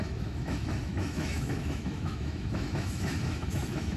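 Freight train covered hopper cars rolling past close by: a steady low rumble of steel wheels on the rails, with scattered clicks from the wheels going over the track.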